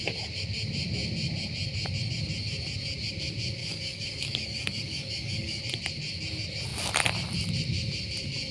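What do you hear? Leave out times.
A dense, steady chorus of insects, high-pitched and unbroken.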